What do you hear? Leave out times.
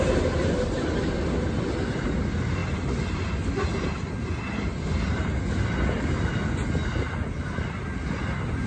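Empty grain train of hopper wagons rolling past with steady wheel noise and clatter.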